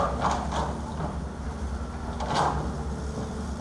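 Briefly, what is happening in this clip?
Diesel excavator and dump-truck engines running steadily while broken concrete and rock are loaded into a steel dump-truck bed, giving about a dozen irregular clanks and scrapes.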